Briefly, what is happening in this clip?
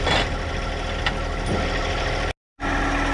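An engine idling steadily.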